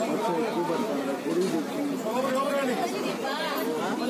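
People talking: several voices in indistinct chatter, at times overlapping.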